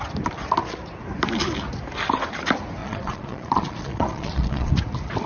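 Handball rally on a concrete wall court: sharp smacks of the small rubber ball off players' hands and the wall, coming about once a second, with sneakers scuffing and giving short squeaks on the concrete.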